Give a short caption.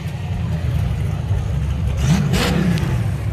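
Drag-racing cars' engines rumbling at the starting line.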